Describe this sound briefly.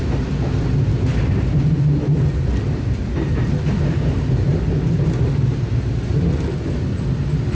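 Interior running noise of a Taiwan Railways EMU900 electric multiple unit in motion.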